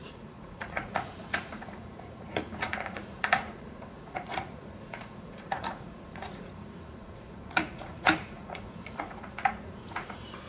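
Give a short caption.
Irregular light clicks and taps of metal parts as a lock cylinder with a thumb-turn is worked into position in a glass-door patch lock.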